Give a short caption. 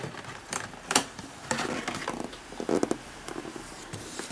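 Cardboard boxes being handled on a wooden tabletop.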